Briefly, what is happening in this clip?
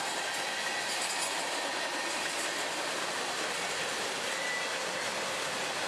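Freight cars of a long train, mostly covered hoppers, rolling steadily past close by: continuous steel-wheel-on-rail noise.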